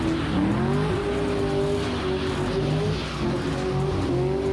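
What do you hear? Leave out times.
Car engine held at high revs, bouncing, while the car drifts with its tyres squealing.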